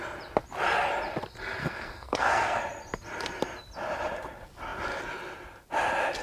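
A man breathing hard while climbing a steep rocky trail, a heavy breath every second or two. A few light clicks of steps come between the breaths.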